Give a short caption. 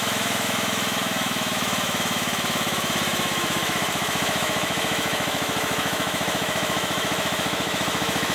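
Kohler engine of a Craftsman LT1000 riding mower.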